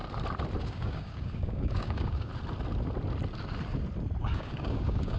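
Mountain bike descending a dirt singletrack at speed: wind buffeting the camera microphone over the rumble of the tyres on the dirt, with many small knocks and rattles from the bike over bumps.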